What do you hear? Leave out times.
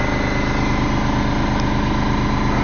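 A motor or engine running steadily at one pitch.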